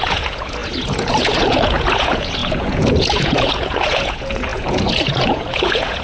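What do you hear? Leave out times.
Kayak paddle strokes dipping into calm lake water, with splashing and water dripping and trickling off the blades, in an irregular rhythm.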